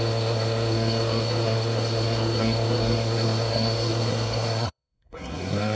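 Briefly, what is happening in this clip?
Vacuum cleaner motor running steadily, a deep hum under a high whine.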